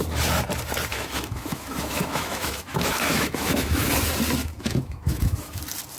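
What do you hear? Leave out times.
Rustling and crinkling of shredded cardboard packing and a cardboard box as hands dig out a battery.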